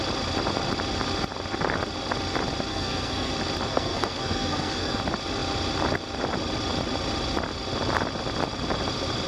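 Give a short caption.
Motorcycle engine running steadily at low road speed, heard from a camera mounted on the bike itself.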